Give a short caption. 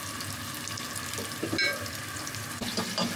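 Food sizzling in a cooking pan while a utensil stirs it, with many knocks and scrapes of metal against the pan.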